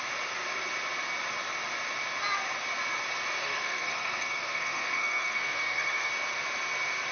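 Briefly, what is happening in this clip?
Canister vacuum cleaner's motor running steadily, air rushing from its blower port, with a high steady whine throughout.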